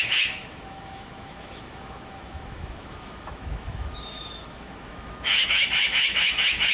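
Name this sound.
magpie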